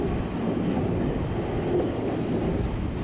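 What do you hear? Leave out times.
Passenger train running along the track, heard from inside the carriage: a steady rumble of wheels on rails, with a couple of faint sharp clicks.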